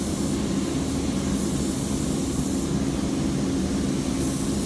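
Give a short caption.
Paint booth fans running with a steady low hum, and the hiss of a spray-gun trigger pulled as clear coat is sprayed.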